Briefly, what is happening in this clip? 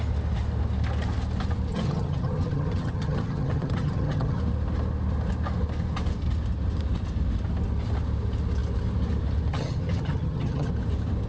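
Narrow-gauge diesel train running steadily, heard from inside: a constant low diesel drone, with scattered clicks and knocks of the wheels on the track.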